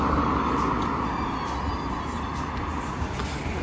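Road traffic: a passing car's tyre and engine noise, loudest at the start and fading away over the first two seconds or so, over a steady low traffic rumble.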